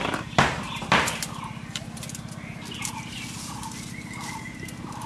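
Thin dry sticks snapped by hand for stove fuel, three sharp cracks within the first second and a half. After them, birds chirp over a steady low hum.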